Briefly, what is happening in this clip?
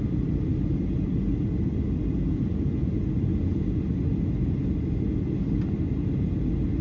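Cabin noise inside a Boeing 737-800 on approach: a steady low rumble of engines and rushing air, with a faint steady high whine above it.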